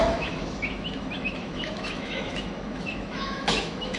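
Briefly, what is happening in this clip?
Chicks peeping.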